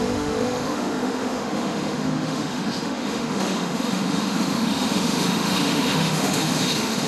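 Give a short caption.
Jet engine noise of a Boeing 777-200LR on final approach, a steady rushing sound growing gradually louder as the airliner nears.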